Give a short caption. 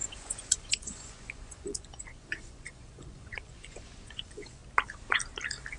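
Cat chewing and biting chunks of raw meat, close-miked: a quick irregular run of small wet clicks and crunches.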